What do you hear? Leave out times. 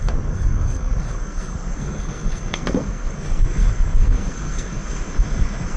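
Insects trilling: one steady high-pitched tone over a low rumble.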